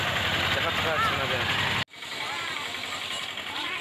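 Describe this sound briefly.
A man talking over the steady idling of an auto-rickshaw engine.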